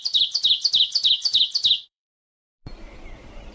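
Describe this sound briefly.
Small birds chirping and twittering in quick clusters of high chirps.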